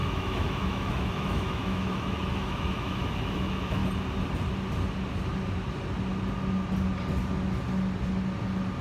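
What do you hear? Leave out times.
High Capacity Metro electric train pulling out of the platform and running past.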